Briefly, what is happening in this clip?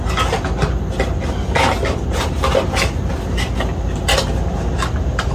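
Small cardboard boxes and their contents handled: light scraping and rustling with scattered clicks and taps.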